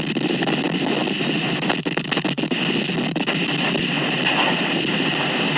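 Storm wind blowing against a security camera's small microphone during a blizzard: a steady, rough rushing noise with many small crackling clicks.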